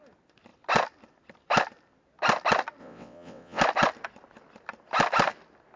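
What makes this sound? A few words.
airsoft gun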